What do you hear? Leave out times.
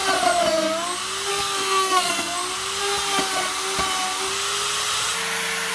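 Electric router running with a steady whine, its pitch sagging and recovering each time the bit bites into the wood.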